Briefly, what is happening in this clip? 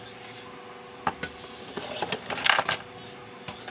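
Irregular clicks and knocks of an aluminium heatsink, circuit board and screwdriver being handled on a workbench while an audio amplifier is taken apart, in small clusters now and then. A steady hum runs underneath.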